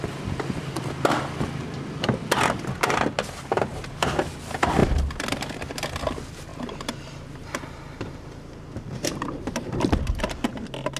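Irregular knocks, rustles and clunks of a phone being handled while a person climbs into a vehicle out of the rain, with a couple of heavier thuds. A low steady hum comes in near the end.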